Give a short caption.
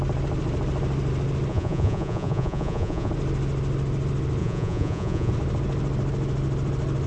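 Helicopter's engine and rotor running steadily, a loud even drone with a strong low hum.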